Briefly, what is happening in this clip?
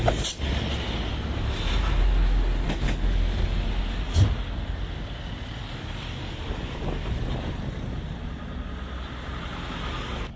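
Heavy diesel truck engines working hard up a bridge incline and passing close by, over steady road traffic.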